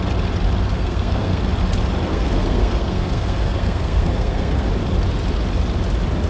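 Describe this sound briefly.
A fire burning: a steady rushing rumble with scattered faint crackles.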